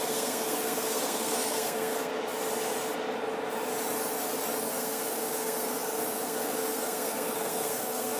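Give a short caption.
Airbrush spraying paint onto a model car body in a hobby spray booth: a steady hiss of air over a constant hum, the hiss thinning briefly a few times.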